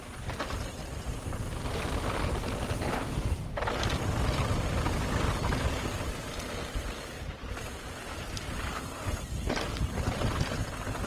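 Pivot Firebird full-suspension mountain bike descending a dry dirt trail at speed: tyres rolling over dirt and the bike knocking and rattling over bumps, with heavy wind buffeting on the microphone.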